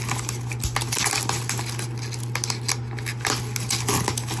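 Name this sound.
plastic packet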